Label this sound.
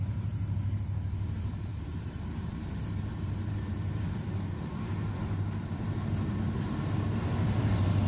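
freight train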